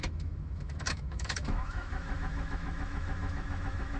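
A few sharp clicks, then the Alfa Romeo 155's starter motor cranking the stalled engine, turning it over with an even, repeating rhythm without it catching: the car has broken down and will not restart.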